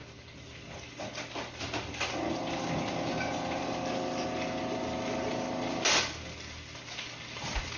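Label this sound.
water tap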